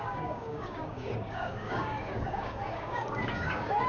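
Indistinct chatter and calls from the crowd and sidelines at a high school football game: many voices overlapping, getting louder just before the end as the play is run.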